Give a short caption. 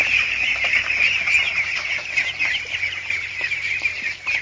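A large flock of young egg-laying ducks calling all at once: a dense, continuous, high-pitched chorus of overlapping calls.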